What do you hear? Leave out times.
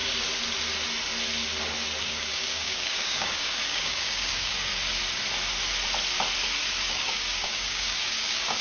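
Masala-coated fish pieces sizzling steadily in hot oil in a nonstick frying pan.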